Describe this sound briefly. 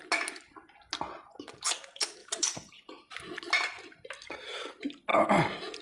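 Close-up wet chewing and lip smacking of a person eating mutton rib curry by hand.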